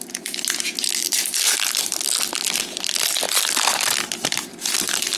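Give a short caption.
Foil Disney Lorcana booster pack wrapper crinkling and tearing as it is twisted and pulled open by hand.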